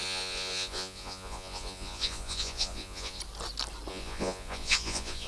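A person chewing a mouthful of buffalo innards curry and rice, with irregular wet clicking mouth sounds.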